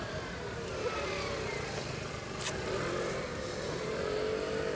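Light street traffic: cars passing on the road, their engine pitch gliding up and down. A single sharp click comes about halfway through.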